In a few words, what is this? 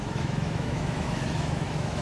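vehicle engine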